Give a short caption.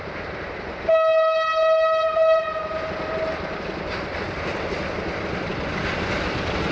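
Romanian 060-DA (LDE2100) Sulzer-engined diesel-electric locomotive hauling tank wagons approaches, its engine rumble growing steadily louder.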